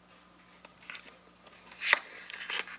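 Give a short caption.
Scattered small metallic clicks and scrapes as a thin steel lever is worked against the snap-on case back of a stainless steel wristwatch and the watch on its bracelet is shifted about.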